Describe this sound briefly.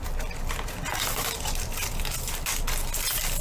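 Plastic shrink-wrap being torn and crinkled on sealed trading-card boxes, with cardboard boxes handled and set down: an irregular scatter of crackles and light knocks.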